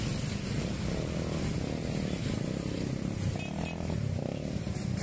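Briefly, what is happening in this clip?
Many motorcycles and small motor scooters riding past together in a dense convoy, their engines running in a continuous mass.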